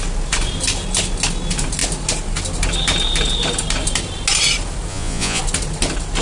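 Slotted metal spatula scraping and clicking against a metal kadhai while stirring and roasting crumbly khoya, with irregular rapid clicks and one sharper knock a little past halfway.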